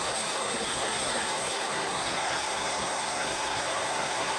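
Steady rushing air from a small electric blower, with a thin high whine over it; it starts and cuts off abruptly.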